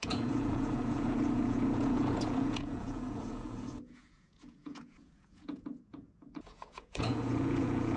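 Drill press motor running steadily while the bit bores into the steel excavator linkage part, drilling the hole for a grease fitting. It stops about three and a half seconds in, a few light knocks follow, and the drill press starts again about six and a half seconds in, the bit spinning clear of the part.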